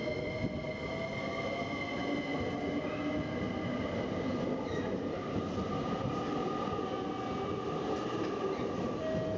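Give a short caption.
JR Kyushu 885-series 'Sonic' electric express pulling out of the station. Its motor whine rises slowly in pitch as it accelerates, over the wheels' rumble and clatter on the rails, and grows louder as the cars pass close by.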